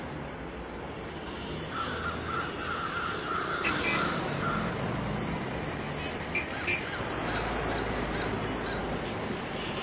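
Crow-like cawing bird calls in a quick series, clustered between about one and a half and four and a half seconds in, over a steady rumbling background.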